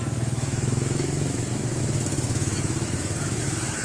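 A small engine running steadily at an even pitch.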